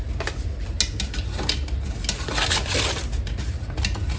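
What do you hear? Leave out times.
Paper banknotes rustling and a plastic desk sorter's sleeves crinkling and tapping as bills are pulled out and laid down.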